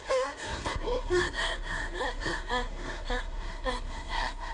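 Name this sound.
woman gasping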